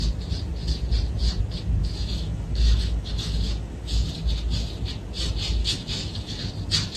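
Pastel pencil scratching on pastel mat paper in many short, light strokes, a few a second.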